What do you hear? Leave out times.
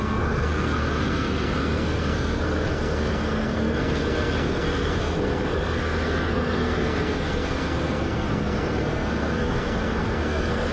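ATV engine running under way, its pitch slowly rising and falling with the throttle over a steady low rumble.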